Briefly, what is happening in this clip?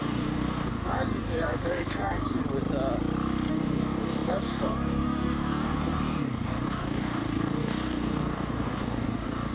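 A 2008 Honda CRF450R dirt bike's single-cylinder four-stroke engine running under load on a snowy trail, its note rising and falling with the throttle.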